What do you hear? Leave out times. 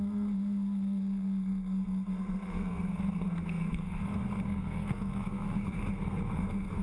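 Motorcycle engine running on the move, with a steady rush of wind noise.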